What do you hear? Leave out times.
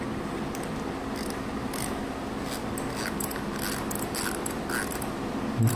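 Fishing reel clicker ticking as the spool is turned, sounding through a newly fitted spring chosen for a louder, sharper click.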